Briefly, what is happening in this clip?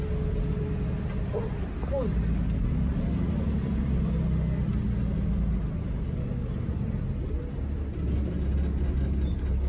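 Interior rumble of a Volvo B12BLE city bus under way.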